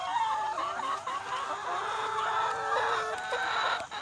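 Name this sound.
chicken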